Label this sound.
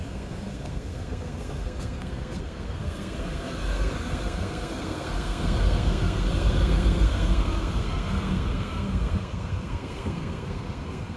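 bus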